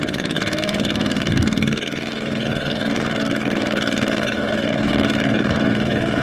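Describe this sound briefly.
Single-cylinder diesel engine of a Kubota RT155 two-wheel tractor running hard under load as it drags a loaded trailer through deep mud.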